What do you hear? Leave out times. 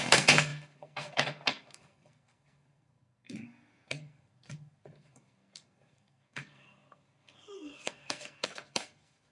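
A deck of oracle cards being shuffled by hand.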